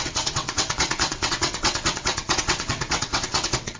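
A deck of tarot cards being shuffled by hand: a rapid, even run of card clicks, about ten a second.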